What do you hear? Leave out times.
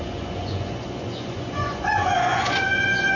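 A rooster crowing.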